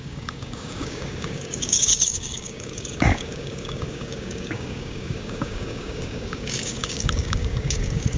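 A small bass shaking on a Rat-L-Trap lipless crankbait while it is lifted and grabbed, the lure's rattles clattering in short bursts about one and a half seconds in and again near the end. A single knock falls in between, and there is some handling rumble at the end.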